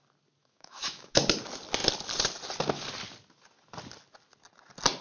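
Plastic shrink wrap on a trading-card box being slit with a box cutter and torn off, crackling and crinkling for about two seconds from a second in, then a few shorter crinkles near the end.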